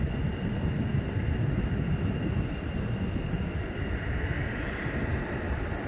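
Jet engines of McDonnell Douglas F-15C Eagles running on the runway: a steady low rumble with a thin high whine, and a rushing noise that grows louder near the end.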